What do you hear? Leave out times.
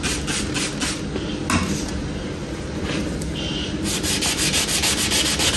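A steel knife blade being hand-sanded with an abrasive, in rapid back-and-forth rubbing strokes.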